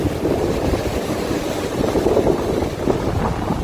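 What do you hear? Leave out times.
Ocean surf breaking and washing up a sand beach: a continuous rush of foaming water that swells and eases as the waves come in.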